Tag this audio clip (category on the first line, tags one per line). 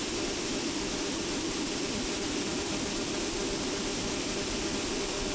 Soundscapes > Nature
sound-installation
natural-soundscape
soundscape
nature
weather-data
modified-soundscape
alice-holt-forest
raspberry-pi
data-to-sound
phenological-recording
field-recording
Dendrophone
artistic-intervention